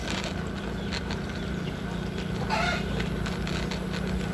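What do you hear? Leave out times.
Small motorcycle engine running steadily at cruising speed.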